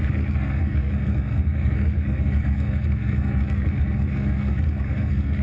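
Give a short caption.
A 250 hp Evinrude V6 two-stroke outboard driving an aluminium Anytec 750 SPD boat at a steady cruising speed: a constant low engine hum under a rush of wind and water.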